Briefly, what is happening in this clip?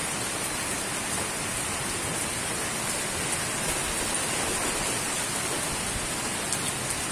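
Steady rain falling during a storm: an even hiss with many faint drop ticks.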